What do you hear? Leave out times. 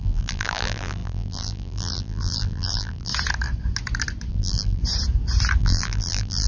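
Aerosol spray paint can hissing in many short bursts, one after another.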